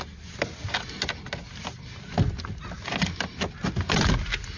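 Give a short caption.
Irregular clicks, knocks and rattles of plastic dashboard trim, clips and wiring being handled inside a car's dash.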